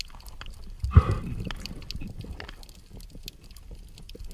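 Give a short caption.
Water heard through an underwater camera.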